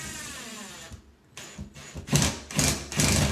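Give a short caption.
Cordless driver sinking a wood screw through a plastic junction box into a 2x4.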